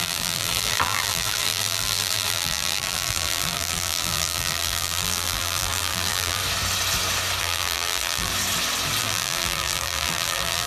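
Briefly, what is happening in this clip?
Onions, green chillies and tomato frying in a clay pot, sizzling steadily as they are stirred with a wooden spatula.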